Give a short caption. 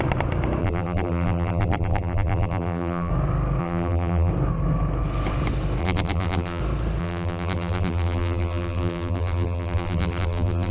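Motorcycle engine running steadily while riding, with many small rattles and knocks over it.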